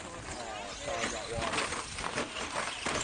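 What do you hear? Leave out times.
Electric 2wd RC trucks racing on a dirt track.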